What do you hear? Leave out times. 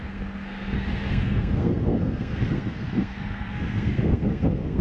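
Electroputere 060-EA (CFR Class 40/41) electric locomotive hauling a passenger train slowly out of a station: a steady hum from its motors and cooling blowers, holding one steady tone, over the low rumble of the train.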